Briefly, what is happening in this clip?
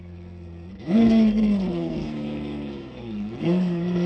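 Lamborghini Aventador LP700-4's 6.5-litre V12 idling quietly.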